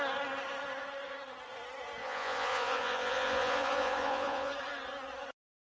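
A steady buzzing drone that fades, swells again and then cuts off suddenly near the end.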